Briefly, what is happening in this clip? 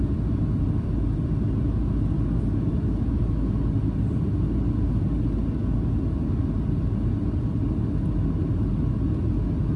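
Steady low cabin rumble inside a Boeing 737-800 on approach, from its CFM56-7B turbofan engines and the airflow over the fuselage, heard from a window seat behind the wing.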